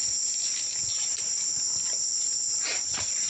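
Insects buzzing steadily at a high pitch, with a few faint clicks.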